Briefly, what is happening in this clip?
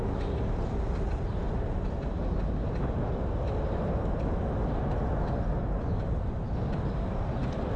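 Steady wind rumble on the microphone and tyre noise from a Citi Bike being ridden along a paved bike path. The noise is loud, even and deepest in the low end, with no breaks.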